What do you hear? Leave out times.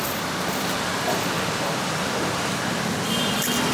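Steady road traffic noise, a continuous low rumble of passing vehicles.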